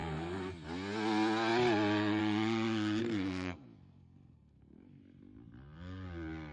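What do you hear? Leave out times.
Motocross dirt bike engine revving hard and backing off again and again as it is ridden around a motocross track.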